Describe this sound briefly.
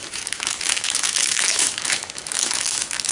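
Clear plastic wrapping crinkling as it is pulled and peeled off a spiral-bound paper planner by hand.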